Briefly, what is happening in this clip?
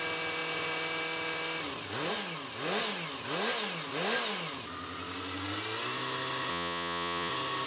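Kawasaki ZXR250's 250 cc inline-four engine running on its stand and being revved.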